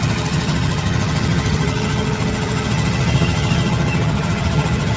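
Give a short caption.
Auto-rickshaw engine running steadily with a fast, even throb as it drives along, heard from inside the cabin.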